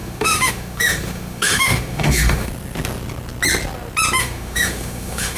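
A run of about ten short, high-pitched squeaks over six seconds, several coming in quick pairs.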